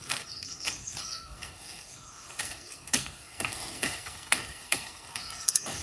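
Irregular sharp knocks and cracks, about one every half second, of wood being hacked and a long sapling being pulled on by hand. Birds chirp faintly over them.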